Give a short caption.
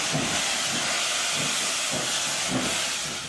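Class 15F steam locomotive hissing loudly as it lets off steam.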